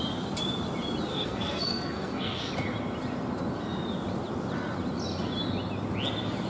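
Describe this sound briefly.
Songbirds chirping and calling, with many short high chirps through the whole stretch, over a steady low background hum.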